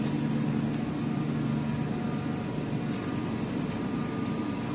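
Steady hum of running PET bottle flake washing-line machinery, with a couple of short sharp ticks.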